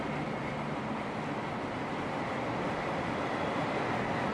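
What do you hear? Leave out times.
Steady running noise of a 500 series Shinkansen at speed, heard from inside the driver's cab.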